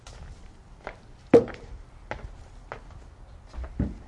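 Footsteps on a wooden floor, about six steps at a walking pace, with one louder knock about one and a half seconds in.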